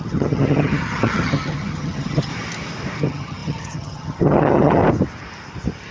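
Roadside traffic rumble from passing motorbikes and cars, mixed with wind buffeting the phone's microphone. A louder rush of noise comes about four and a half seconds in and lasts under a second.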